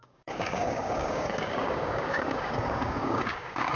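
Skateboard wheels rolling on concrete, starting suddenly about half a second in, with scattered clicks and knocks from the board. A louder scraping burst comes near the end.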